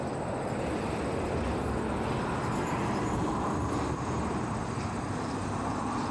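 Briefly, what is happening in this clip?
Vehicle noise: a motor vehicle or train running.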